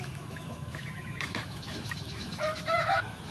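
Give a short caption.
A knife scraping and clicking against pork skin in a metal basin of water.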